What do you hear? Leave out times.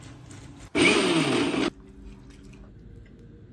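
Cooking sounds: several stretches of hissing sizzle from food in a small pan on a gas stove, with clinks and scrapes of utensils and pans in between.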